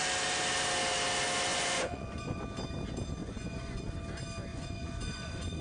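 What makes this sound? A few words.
steam whistle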